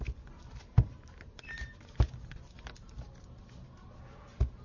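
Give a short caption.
Handling noise from a mini projector's plastic housing being fitted together by hand: scattered clicks and taps with a few louder knocks.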